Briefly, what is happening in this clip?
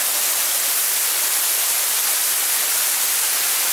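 Water rushing and splashing over rocks in a rainforest stream and small waterfall.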